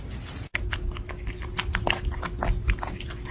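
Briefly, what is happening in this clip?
A cat eating noisily from a dish.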